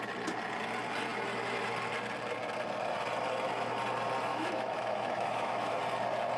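Cuisinart 2-quart electric ice cream maker running: its motor hums steadily as it turns the frozen freezer bowl while the mixture goes in.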